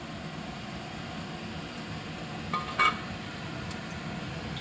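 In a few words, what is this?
glass bottle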